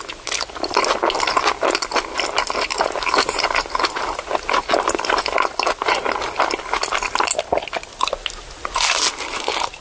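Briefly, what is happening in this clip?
Close-miked ASMR eating: a person biting and chewing a crunchy hard-shell taco, with a dense, continuous crackle of crisp crunches and only brief lulls.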